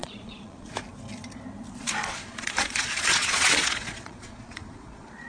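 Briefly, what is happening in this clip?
Wood fire crackling in a wood-fired pizza oven, with sparse sharp clicks.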